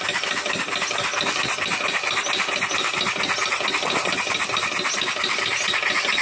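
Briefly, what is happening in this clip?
Small spirit-fired model beam steam engine with a brass boiler running fast.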